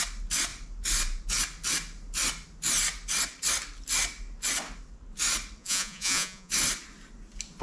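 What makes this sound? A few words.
thread tap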